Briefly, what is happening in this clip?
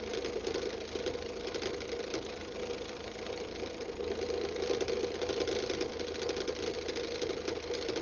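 Wood lathe running steadily with the Sorby RS-3000 ornamental turning device's vibrating cutting head working into a spinning piece of very dry big leaf maple.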